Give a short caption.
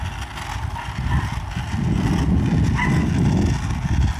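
An uneven low rumble of small board wheels rolling over asphalt, mixed with wind buffeting the microphone as it moves along.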